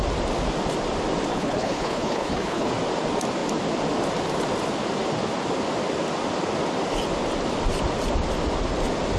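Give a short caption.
Steady rush of a mountain river flowing over stones.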